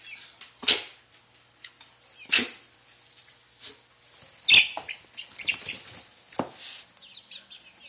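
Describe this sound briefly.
Young chickens peeping, many short falling peeps one after another, broken by about four brief louder rustles or thumps.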